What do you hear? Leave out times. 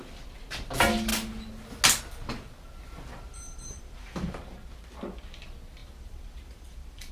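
Scattered knocks, clicks and rustling of small objects being handled on a workbench.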